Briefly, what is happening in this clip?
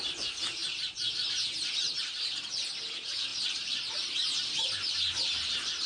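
Continuous dense high-pitched chirping from many small creatures, never pausing, with faint lower calls now and then.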